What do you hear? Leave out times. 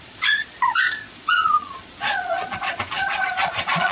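Young puppies yipping and whimpering: a handful of short, high yelps that drop in pitch.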